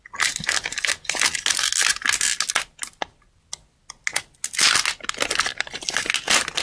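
Foil wrapper of an Upper Deck hockey card pack crinkling and tearing as it is handled and opened. The crackles come in short spells, with a quiet gap of about a second near the middle.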